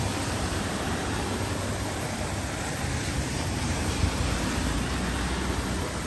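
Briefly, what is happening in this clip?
Heavy rain falling in a steady hiss.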